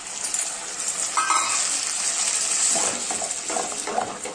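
Ground tomato paste hitting hot oil and onions in a clay pot and sizzling, with a hiss that comes up about one and a half seconds in. A steel spoon then stirs it, in short scraping strokes against the pot.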